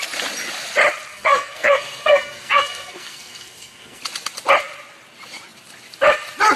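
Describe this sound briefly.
Dogs barking, about a dozen short barks.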